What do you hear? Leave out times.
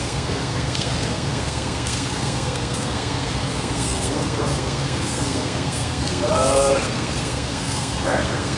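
Indistinct talking.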